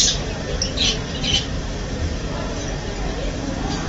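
A metal spoon scraping and clinking against a metal cooking pot while stirring chicken pieces and tomatoes: a few short, high scrapes in the first second and a half, then only faint stirring.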